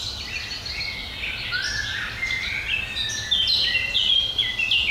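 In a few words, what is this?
bird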